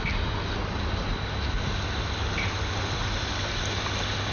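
Battered cod lowered into hot vegetable oil: the oil starts sizzling and crackling about two seconds in and keeps on steadily, over a constant low rumble.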